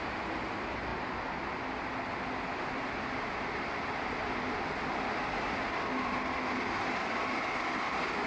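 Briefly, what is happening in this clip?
Alstom NS-16 rubber-tyred metro train running and growing louder, with an electric motor whine that rises in pitch.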